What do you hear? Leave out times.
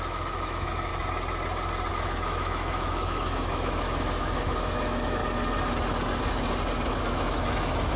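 Semi truck's diesel engine idling steadily, a low rumble with a thin steady whine over it, growing gradually louder as it is approached.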